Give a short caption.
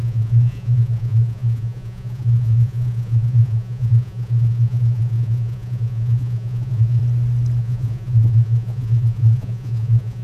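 Steady low electrical hum of a submersible filter pump, heard underwater.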